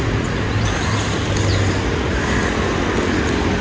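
A motor vehicle's engine running with a steady low hum, over street traffic noise.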